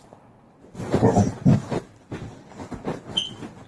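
A dog making a few short, low vocal sounds about a second in, after a brief cough at the very start.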